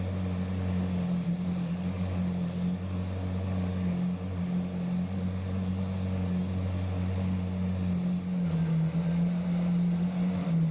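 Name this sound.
car engine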